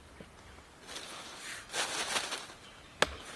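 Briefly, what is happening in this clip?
Folding camping table being put together.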